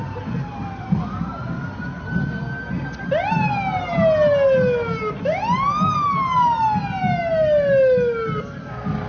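Emergency vehicle sirens wailing, more than one at once. In the middle two loud wails come a couple of seconds apart, each rising quickly and then falling slowly.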